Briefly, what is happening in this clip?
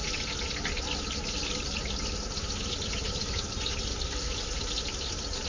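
Batter-coated garlic cloves deep-frying in a wok of hot oil: a steady sizzle and bubbling.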